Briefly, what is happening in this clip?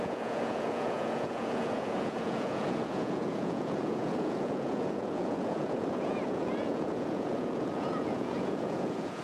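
Motorboat engine running steadily at towing speed, heard under heavy wind buffeting on the microphone and the rushing of water and spray.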